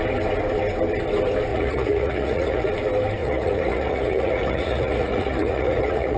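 A steady mechanical hum with several held tones and a low rumble, heard through the water on an underwater recording.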